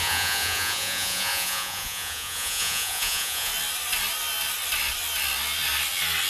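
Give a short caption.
Milwaukee M18 Fuel brushless cordless angle grinder with a cutoff wheel cutting through a steel bar.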